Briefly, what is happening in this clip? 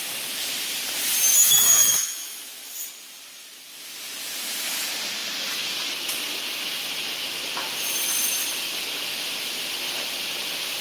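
Saw blades of an automatic aluminium profile cutting machine running.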